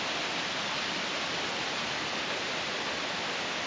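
Steady rushing of water at a mountain waterfall.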